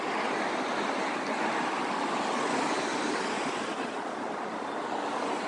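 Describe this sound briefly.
City street traffic: cars passing close by, a steady rush of tyres and engines that swells gently as vehicles go by.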